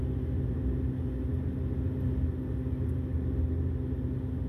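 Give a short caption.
Bombardier Dash 8-400's turboprop engines and propellers running steadily on the ground, heard from inside the passenger cabin as a loud, even drone with several steady tones.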